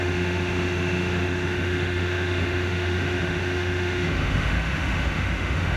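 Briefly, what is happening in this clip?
Hydro-trike microlight's engine and propeller running steadily in cruise flight, a loud even drone.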